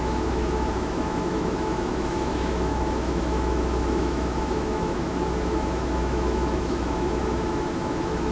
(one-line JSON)
{"title": "berlin, friedelstraße: stromkasten - the city, the country & me: electrical pillar box", "date": "2010-08-12 03:11:00", "description": "the city, the country & me: august 12, 2010", "latitude": "52.49", "longitude": "13.43", "altitude": "45", "timezone": "Europe/Berlin"}